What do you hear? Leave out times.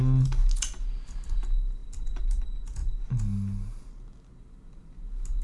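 Irregular taps and clicks of a computer keyboard and mouse as the sculptor works.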